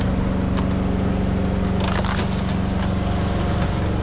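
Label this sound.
chainsaw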